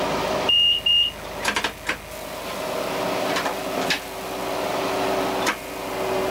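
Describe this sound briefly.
Diesel railcar running, heard from the driver's cab: a steady engine and transmission hum over the rail noise.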